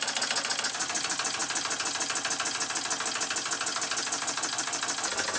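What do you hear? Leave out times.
Bing toy single-cylinder horizontal steam engine running steadily on compressed air instead of steam, giving a rapid, even patter of exhaust beats.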